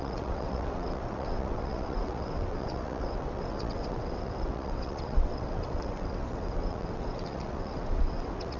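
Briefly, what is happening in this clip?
Crickets chirping in a steady, pulsing trill over a low, even hum of distant road traffic far below.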